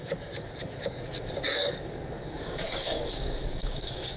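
Chef's knife chopping vegetables on a wooden cutting board: quick, even strokes about three a second, then louder scraping and rustling from about two seconds in.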